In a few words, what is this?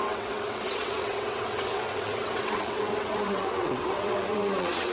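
vacuum cleaner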